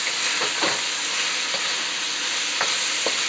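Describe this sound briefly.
Beef and onions sizzling in a wok during stir-frying, with the spatula scraping and knocking against the pan in irregular clicks as the food is tossed.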